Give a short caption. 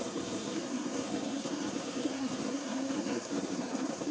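Electric malt mill running steadily as it grinds grain: a loud motor noise with a steady low hum.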